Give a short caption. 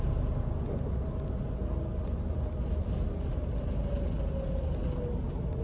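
Scania Citywide LFA articulated city bus heard from inside the passenger cabin while driving: a steady engine drone and road noise with a thin whine.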